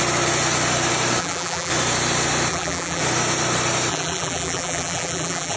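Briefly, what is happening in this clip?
Wood-Mizer portable band sawmill running steadily, its engine driving the band blade through a log.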